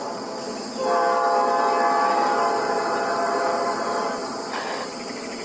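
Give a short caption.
Train horn sounding a chord in long blasts.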